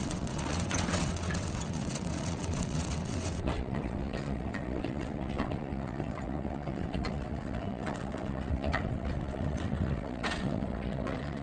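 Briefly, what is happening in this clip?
Narrow-gauge slate wagons of the engineless gravity train freewheeling downhill: a steady rumble of wheels on rail with a few sharp clicks, and no engine.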